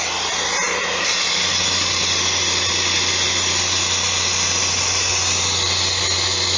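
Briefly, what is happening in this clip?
Atlas Copco XAS37 portable diesel air compressor running steadily: a constant low engine hum under a steady high hiss.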